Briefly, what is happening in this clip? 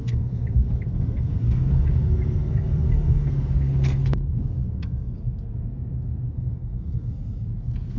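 Car on the highway, with loud road and wind rumble.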